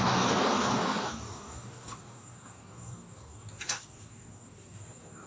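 A rush of noise that fades out after about a second, then a few sharp metal clicks, the loudest about four seconds in, from a socket wrench being set on the cylinder head cover bolts of a Yamaha Mio Sporty engine.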